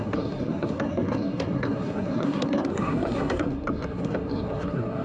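Wires and terminals being handled inside an air conditioner's electrical compartment: scattered light clicks and rustles over a steady low hum.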